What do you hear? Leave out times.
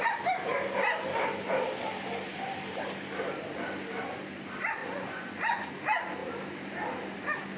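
Dogs barking and yipping in many short bursts, over a steady low hum.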